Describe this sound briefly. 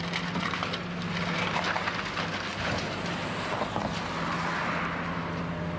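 Hydraulic demolition excavator running with a steady engine drone while its grab tears into a brick building's walls and timber roof, bringing crunching and clattering of breaking masonry and wood at intervals.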